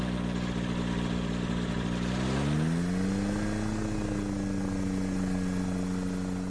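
Microlight trike's engine and pusher propeller running at taxi power. Its pitch rises slightly about two and a half seconds in, holds steady, then fades near the end.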